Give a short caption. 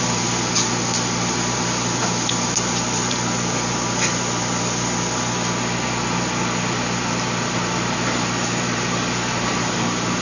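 Steady electrical hum of a household appliance motor, with a few short light clicks and taps here and there.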